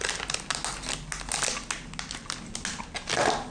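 Plastic candy wrapper crinkling as it is handled: a run of short crackles, the loudest a little past two and a half seconds in.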